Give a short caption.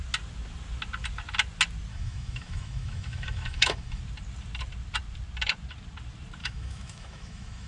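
Irregular light metallic clicks and clinks from hand work on a car's clutch pressure plate and flywheel.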